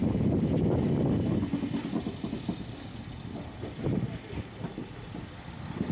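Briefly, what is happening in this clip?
Two coupled diesel light-rail trains rolling past, one towing the other: engine running and wheels rumbling and clattering on the track.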